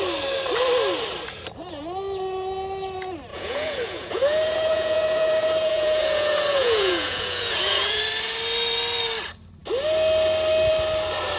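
Electric motors of a Huina RC excavator whining as the boom, bucket and turntable work. The pitch glides up and steps down as each motor starts and stops under load, and the sound cuts out briefly about ten seconds in.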